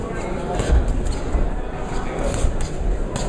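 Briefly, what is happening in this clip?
Crowd chatter in a boxing hall, with scattered sharp slaps and low thuds of gloves landing and feet moving on the ring canvas.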